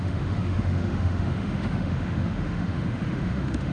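Steady hum and rushing fan noise of a 2011 Ford Focus SE at idle: its 2.0-litre four-cylinder running with the air conditioning blowing.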